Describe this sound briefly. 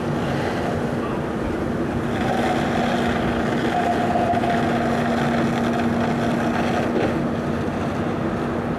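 Steady engine hum of fire apparatus pumping water to the hose lines, under an even rushing noise from the hose streams and the burning truck.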